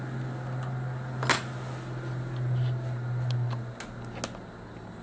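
Small sharp clicks and taps of hands handling a camcorder's circuit board and ribbon-cable connectors, the loudest about one and a half seconds in, over a steady low hum that drops off about four seconds in.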